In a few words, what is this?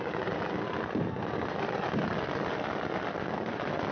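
firecrackers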